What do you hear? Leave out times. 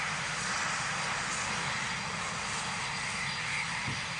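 Eurofighter Typhoon's twin EJ200 turbofan jet engines running at taxi power, a steady jet noise with a thin, high whine held throughout.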